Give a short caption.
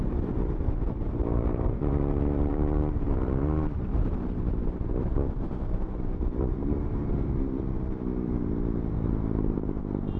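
KTM Duke 390's single-cylinder engine through an aftermarket barrel exhaust, accelerating hard through the gears: the pitch climbs and breaks at three quick upshifts.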